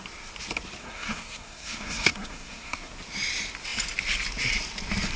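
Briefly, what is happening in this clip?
A climber's heavy breathing in repeated drawn breaths, mixed with scrapes and sharp small clicks as leather-gloved hands jam and shift in a granite crack.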